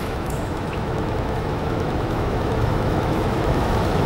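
Steady low background noise that grows slightly louder, with a few faint small clinks in the first second, as from a metal jigger touching a mixing glass.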